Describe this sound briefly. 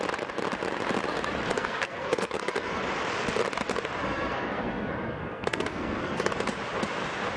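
A fireworks display going off all at once: a dense, unbroken barrage of bangs and crackling, the whole display fired together by a technical hitch.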